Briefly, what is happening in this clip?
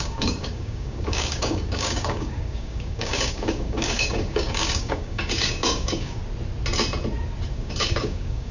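3/4-inch socket ratchet clicking in short runs with pauses as bolts are tightened, with the odd clink of metal tools against the bracket.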